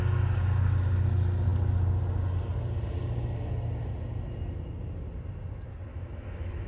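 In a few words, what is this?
diesel locomotive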